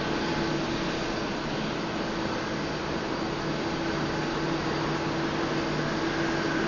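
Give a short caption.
Airbus A330-300 twin-engine jet landing.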